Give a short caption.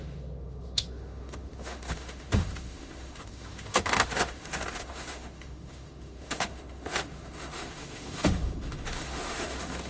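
A plastic-wrapped bale of pine shavings is handled and the loose shavings are shaken out and spread over a wooden pen floor.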